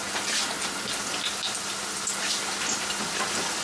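Hot vegetable oil crackling in a frying pan around yeast-dough pirozhki as they start to fry: scattered small pops and ticks, a few a second, over a faint steady sizzle.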